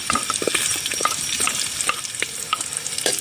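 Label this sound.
frying pan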